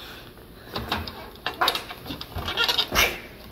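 A gymnastics bar being swung on: about half a second in, a string of short knocks and thumps starts, about eight in all, with short vocal sounds from the girl on it between them.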